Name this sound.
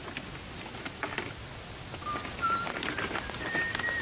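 bird trap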